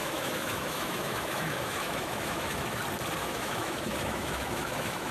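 Small stream running over rocks: a steady rush of moving water.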